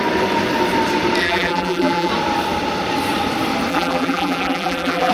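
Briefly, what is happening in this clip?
Electric commuter train (EMU) pulling into the platform: a swelling rumble of wheels on rail as it comes in.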